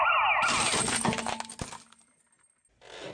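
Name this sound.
siren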